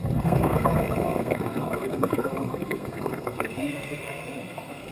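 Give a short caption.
Scuba regulator exhaust bubbles, heard close on an underwater camera.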